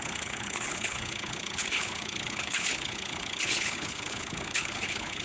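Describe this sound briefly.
A metal shovel scraping and digging into sand and gravel: about a dozen short, sharp scrapes at uneven intervals, digging out a tractor's rear wheel that is bogged in sand.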